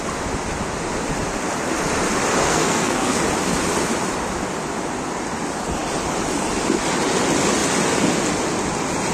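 Sea surf breaking and washing over a rocky shore, a steady rush that swells and ebbs slowly in loudness.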